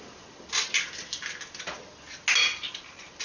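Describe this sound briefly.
Eggs being cracked into a blender jar: a series of sharp taps and clinks of eggshell against the jar.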